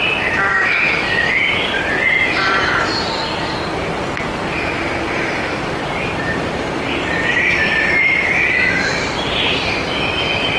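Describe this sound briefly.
Songbirds singing, with repeated warbling phrases and short trills, over a faint steady hiss.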